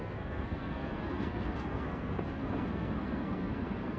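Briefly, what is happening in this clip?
Freight cars rolling past at close range: a steady, loud rumble and clatter of steel wheels on the rails.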